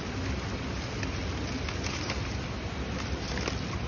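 Steady background rumble and hiss, with a few faint crinkles of aluminium foil being unwrapped.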